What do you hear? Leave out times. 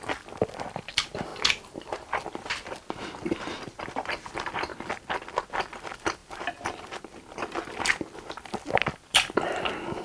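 Close-miked chewing and slurping of japchae (sweet-potato glass noodles with vegetables and beef): irregular wet mouth clicks and smacks.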